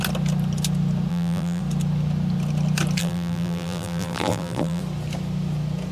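Short sharp clicks of needle-nose pliers handling the wiring inside a pool heater, about six of them with the loudest about four seconds in, over a steady low machine hum.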